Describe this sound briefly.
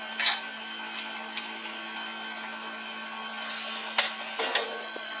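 Small plastic action-camera accessories handled on a table.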